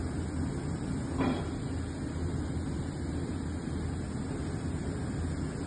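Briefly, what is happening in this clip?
Tetra Pak aluminium-film pelletizing line running: steady machinery noise with a low hum from the conveyor, feeder and vibrating screen.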